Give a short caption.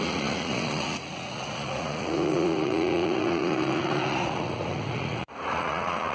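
Road traffic of articulated trucks and cars passing.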